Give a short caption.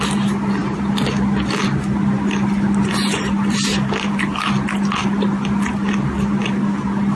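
Crunching and chewing of deep-fried battered crab.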